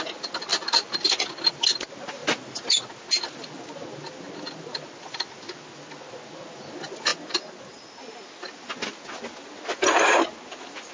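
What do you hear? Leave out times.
Light clicks and knocks of a magnolia blank being handled and fitted into a lathe chuck.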